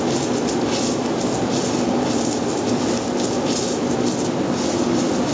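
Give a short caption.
Submerged arc welding run: a steady, loud hum and rush with irregular crackling from the arc burning hidden beneath the granular flux.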